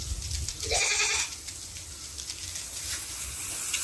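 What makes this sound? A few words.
goat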